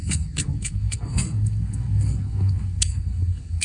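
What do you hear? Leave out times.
A domestic cat suckling on its own front paw, making irregular wet sucking clicks over a low, steady purr.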